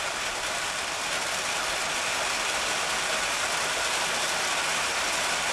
Sound effects > Natural elements and explosions
RAINMetl 32bF Heavy Rain on Metal Roof thunder and Drips
Heavy rain on a metal roof recorded from the outside. Roll of thunder and water dripping recorded with a Zoom H6